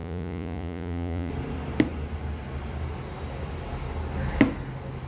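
Hand mixing rice on a metal plate while eating: two sharp clinks, one about two seconds in and another about four and a half seconds in, over a steady low background rumble.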